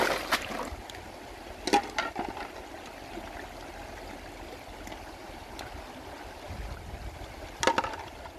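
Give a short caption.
Water splashing in repeated bursts as water is poured over snails in a wicker basket and the basket is rinsed in a shallow stream.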